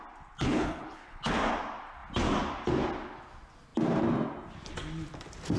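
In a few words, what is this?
wooden cabinet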